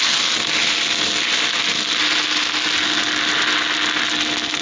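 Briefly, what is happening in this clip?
Rice, ground meat and kimchi sizzling as they are stir-fried in a frying pan, with a faint steady hum beneath.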